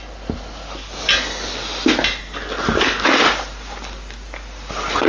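A hand tap in a tap wrench being turned to cut a thread in a copper boiler plate, run dry without lubricant: scattered clicks and short metal scrapes, the loudest a little past halfway.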